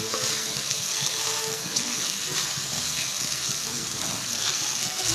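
Coarsely crushed roasted peanuts and fried chilli paste sizzling in hot oil in a pot, stirred and scraped round with a wooden spatula, with a few light knocks of the spatula against the pot.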